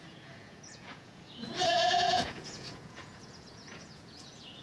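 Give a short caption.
Labrador puppies whining and yelping.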